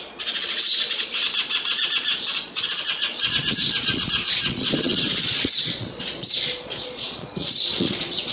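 Many house sparrows chirping in a dense, continuous chatter.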